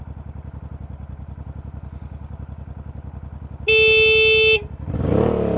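Motorcycle engine idling with a steady pulse, then the motorcycle's horn gives one loud, steady, single-tone beep just under a second long, about three and a half seconds in. Right after, the engine revs up as the bike pulls away.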